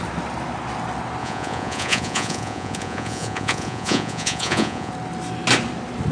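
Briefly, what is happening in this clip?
A steady hum and hiss with a faint steady tone, broken by a few scattered clicks and knocks.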